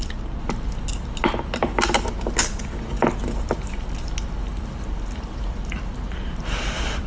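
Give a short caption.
Close-up mouth sounds of someone eating instant noodles: wet chewing and slurping.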